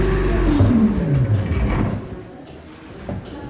Cragside pump house
demonstration pump at Cragside - the first home in the world to have hydroelectric power.